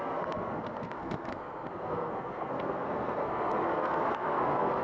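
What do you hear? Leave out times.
Category 4 hurricane wind rushing through trees and across the microphone in driving rain, with scattered sharp ticks.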